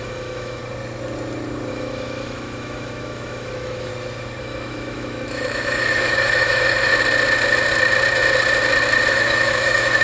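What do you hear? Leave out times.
Bench grinder running with a steady hum.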